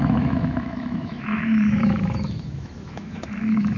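Deep, rough growling roars of a big cat, coming in about three long swells.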